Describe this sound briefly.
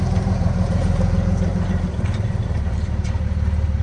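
Wheel loader's engine running steadily under load while it moves a junk car.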